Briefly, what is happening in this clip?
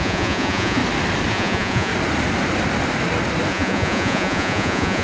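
Muddy floodwater pouring over a long weir, a steady, even rush of water that does not let up.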